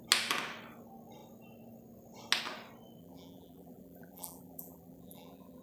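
Two sharp light knocks about two seconds apart, made as small clay discs backed with magnet sheet are set down on a hard tabletop, followed by a few fainter ticks. A low steady hum runs behind.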